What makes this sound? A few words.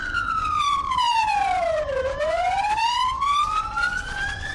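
siren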